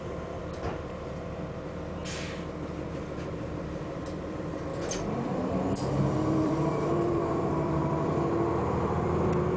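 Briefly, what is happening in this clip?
City bus diesel engine heard from inside the passenger cabin.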